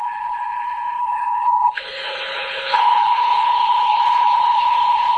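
EAS attention signal: a steady, loud alert tone near 1 kHz coming through a radio receiver. About one and a half seconds in it cuts out into roughly a second of static hiss, then the tone returns and holds.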